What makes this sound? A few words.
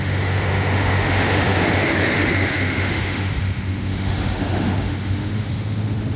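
waves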